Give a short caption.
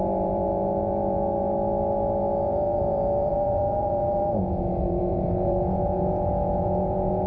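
Alpine A110's turbocharged 1.8-litre four-cylinder engine heard from inside the cabin under hard acceleration. Its note climbs steadily and drops at each upshift.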